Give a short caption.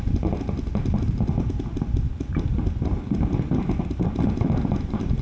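Paintball markers firing in rapid strings of shots across the field, over a low rumble.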